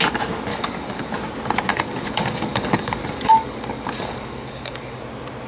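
Scattered small plastic clicks and taps: a quick cluster at the start, then more spread over the next five seconds, as Ethernet cables are handled and their RJ45 plugs clicked into a network switch's ports.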